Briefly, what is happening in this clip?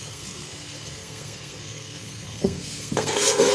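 Cumin seeds frying in hot oil in a nonstick pan, a steady sizzle.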